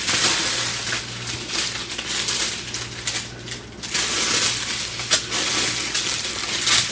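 Thin plastic crinkling and rustling as small bags of diamond painting drills are handled and shuffled, with a few sharp clicks.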